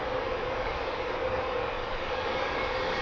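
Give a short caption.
Boeing 717's twin rear-mounted Rolls-Royce BR715 turbofans, running steadily at low power.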